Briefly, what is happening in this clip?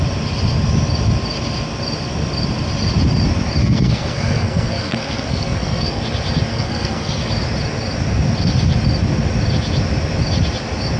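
Crickets chirping in a steady pulsing chorus, over a low rumble that swells and fades.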